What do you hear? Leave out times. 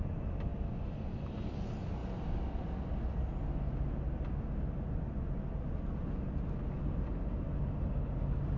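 Cab interior of a Volvo FH truck cruising at about 80 km/h: a steady low engine drone and road rumble.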